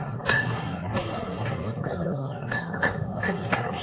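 Metal spoon stirring a drink in a drinking glass, clinking lightly against the glass about twice a second in an uneven rhythm.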